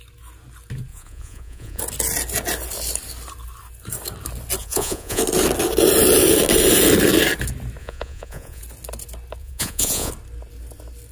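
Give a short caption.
Fluffy humidifier-grown freezer frost being dug out and scraped, crunching. There are several long scraping passes.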